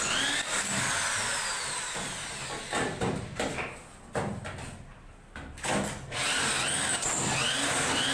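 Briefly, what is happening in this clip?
Corded electric drill driving screws into ceiling boards in repeated short runs with pauses between them.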